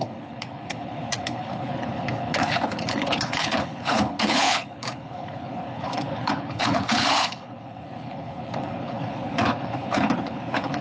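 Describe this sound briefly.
A cordless driver and hands at work on a furnace's inducer fan motor housing: repeated clicks and knocks, and several short bursts of noise, over a steady hum.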